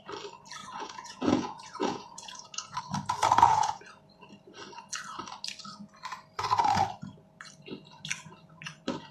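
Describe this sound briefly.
Close-miked eating sounds: a person biting and chewing a soft, wet, seed-studded food, with irregular wet smacks, squishes and clicks of the mouth.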